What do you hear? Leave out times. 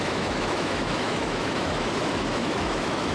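Mountain creek rushing over rocky riffles: a steady, loud rush of water.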